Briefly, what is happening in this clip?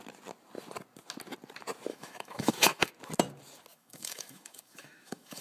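Cardboard product box being opened by hand: irregular rustling, crinkling and scraping of the flaps and packaging, with sharp clicks and knocks.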